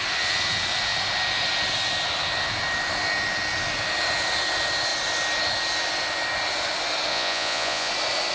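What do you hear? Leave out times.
Boeing 757-200's twin turbofan jet engines running at taxi power as the airliner taxis and lines up on the runway: a steady jet noise with a high whine held throughout.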